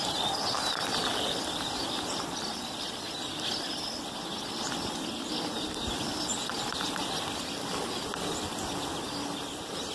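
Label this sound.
bird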